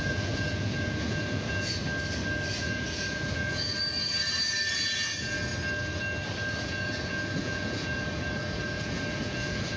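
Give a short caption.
Norfolk Southern manifest freight train's cars rolling past: steady rumble of wheels on rail with a constant high-pitched wheel squeal.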